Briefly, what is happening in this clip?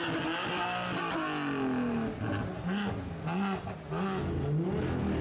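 A tuned car's engine revving hard in repeated short rising bursts, with sharp exhaust pops and bangs, typical of antilag or launch control. A spell of tyre squeal and dense engine noise comes first.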